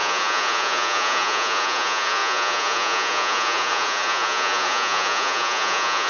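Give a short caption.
Steady mechanical whirr that never changes in level, with a faint high whine running through it and no beat or rhythm.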